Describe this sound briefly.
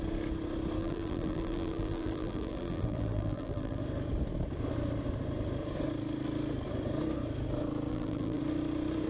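Honda CRF450X's single-cylinder four-stroke engine running at a steady cruising speed on a dirt trail, its pitch dipping and recovering a few times as the throttle eases off and comes back on.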